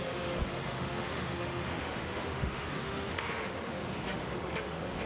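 Metal extension ladder knocking and clicking as it is carried and handled, with a couple of dull thumps and then a run of light sharp clicks in the second half, over a steady rushing background noise.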